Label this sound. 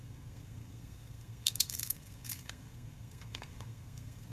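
soap curls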